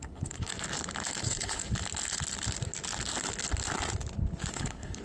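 A Star Trek CCG booster-pack wrapper crinkling as it is pulled from the box and handled, loudest a little past three and a half seconds in.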